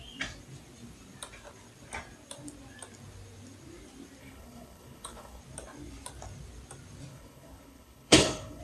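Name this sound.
computer keyboard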